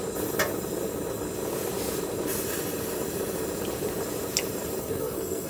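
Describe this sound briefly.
Cassette gas stove burner hissing steadily under a small cup of water as it heats.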